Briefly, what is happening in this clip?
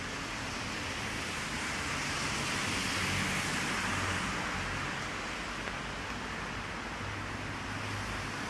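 Rain falling on a city street, with cars passing on the wet road.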